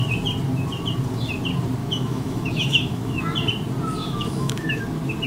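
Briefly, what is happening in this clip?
Egyptian Fayoumi chicks peeping over and over in short, high peeps.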